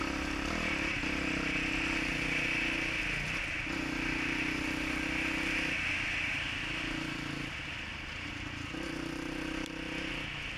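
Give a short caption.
Dirt bike engine running at riding speed.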